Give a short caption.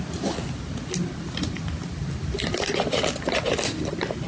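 Folded paper of an origami flasher model crinkling and rustling faintly as it is handled and spread open.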